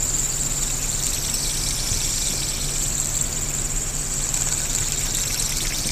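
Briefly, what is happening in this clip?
Brass two-lobed fidget spinner whirring on its bearing as it spins between the fingers: a faint, high whir that swells and fades several times.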